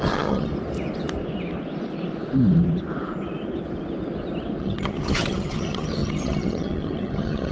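Steady rushing of river water with faint bird chirps. Two brief sharp noises, about half a second in and near the middle, and a short low falling sound a little before them.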